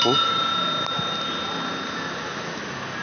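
A piece of metal is struck once and rings like a small bell, fading away over about two and a half seconds, with a single click about a second in.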